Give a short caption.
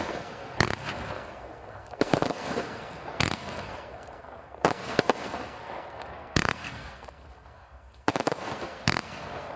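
Coloured Leopard 72-shot fan firework battery firing.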